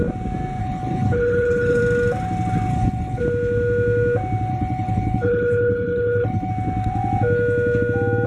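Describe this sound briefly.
Railway level-crossing warning alarm from a horn loudspeaker on the signal post.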